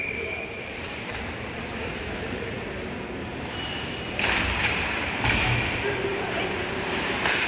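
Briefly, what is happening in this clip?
Ice hockey play in an arena: sticks and puck clacking, thuds against the boards, and voices of players and spectators echoing in the rink.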